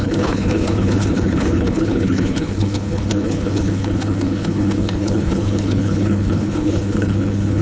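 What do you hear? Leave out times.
Potter's wheel motor running with a steady low hum while the wheel spins. Faint wet sounds of hands working soft, sticky clay come through over it.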